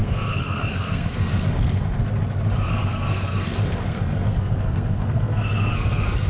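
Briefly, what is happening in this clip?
Outboard motor running steadily at trolling speed, with wind and water rush.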